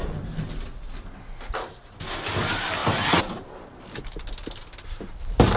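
Pickup tailgate unlatched and dropped open with a clunk, then a hollow plastic kayak scraping for about a second as it is slid out of the truck bed, and a knock near the end as it is set down.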